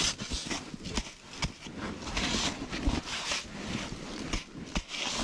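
Rustling and crunching as a person shifts about on packed snow in a snow cave, broken by several sharp knocks.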